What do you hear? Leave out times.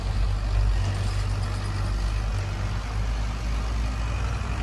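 Heavy earthmoving machinery's diesel engine running.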